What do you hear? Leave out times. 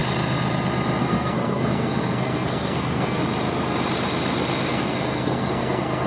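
BNSF diesel-electric locomotives running under heavy load, pulling a loaded coal train up a mountain grade: a steady low engine drone with rail and car noise, slowly fading.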